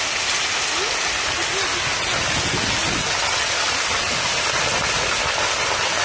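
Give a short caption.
Steady crackling of dry grass and reeds burning in a bush fire.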